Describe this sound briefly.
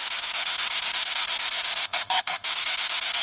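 Spirit box (radio-sweep ghost box) static.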